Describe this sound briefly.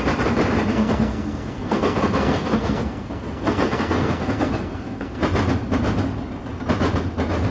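Double-stack intermodal freight train passing close by.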